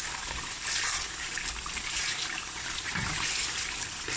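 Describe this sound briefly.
Chicken pieces frying in tomato masala, sizzling and bubbling, while a wooden spatula stirs through them in repeated swishing strokes.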